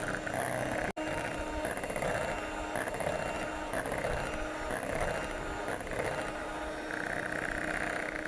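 Handheld electric mixer running steadily, its beaters whipping cream in a glass bowl until it thickens. The sound breaks off for an instant a little under one and a half seconds in.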